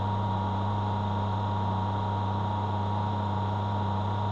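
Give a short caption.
Metal lathe running at a steady speed, a low hum with a steady whine, while a 5 mm tapping drill in the tailstock chuck bores into the spinning bolt shank.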